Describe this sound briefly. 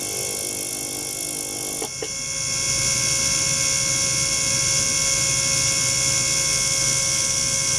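Ultrasonic cleaning bath running with an ultrasonic probe in a bottle of water: a steady high hiss and whine from cavitation in the water, with several steady tones.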